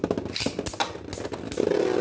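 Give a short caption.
Beyblade spinning tops whirring on a plastic stadium floor and clashing in a rapid run of clicks and clacks.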